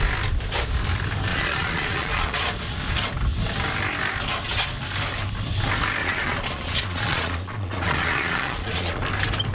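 Cement mixer converted into a sand sieve, running with its drum turning as dry river sand sifts through and pours into a bin below: a steady low hum under a hiss of sand that swells and fades.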